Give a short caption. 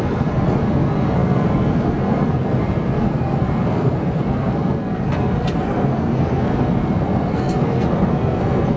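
Steady cabin noise of a Boeing 777 airliner in flight, a low, even sound of engines and airflow.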